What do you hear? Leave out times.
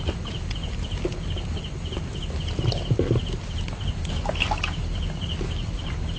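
Hands splashing and groping in a shallow muddy puddle while catching fish, with scattered sharp splashes and clicks of water. Underneath runs a steady high-pitched chirring of night insects.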